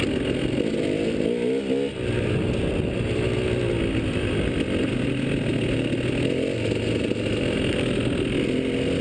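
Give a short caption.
Off-road dirt bike engine heard close up while riding a trail, the revs rising and falling again and again with throttle and gear changes, with a few brief drops when the throttle is rolled off.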